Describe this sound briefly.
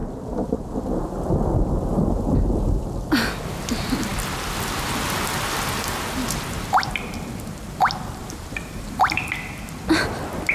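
A low thunder rumble.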